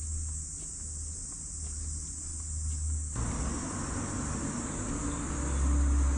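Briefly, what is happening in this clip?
Steady high-pitched buzz of summer cicadas in the trees over a low rumble.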